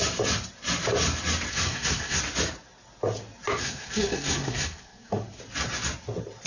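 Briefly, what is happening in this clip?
Kitchen food preparation.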